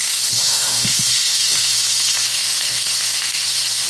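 Salmon fillet frying in hot oil in a pan: a steady sizzle with small crackles and pops.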